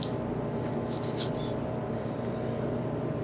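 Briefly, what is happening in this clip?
Sharp knife slicing and scraping layers of fat and connective tissue off a beef chuck roast: faint, scattered soft strokes over a steady low hum.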